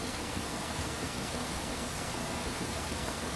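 Steady rushing hiss of central air conditioning running, with the thermostat calling for cooling.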